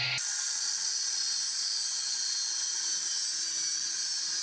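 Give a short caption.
Angle grinder with an abrasive disc cutting into the steel bolt of a rusty shackle: a steady, loud grinding whine.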